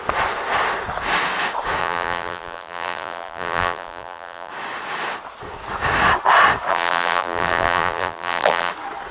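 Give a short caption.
Close, irregular rustling and breathy puffs of noise on a body-worn camera's microphone.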